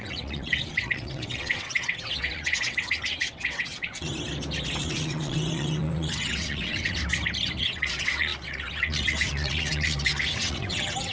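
A flock of budgerigars chattering, with many quick, overlapping chirps and squawks throughout.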